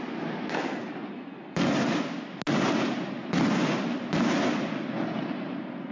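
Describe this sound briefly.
Aerial firework shells bursting.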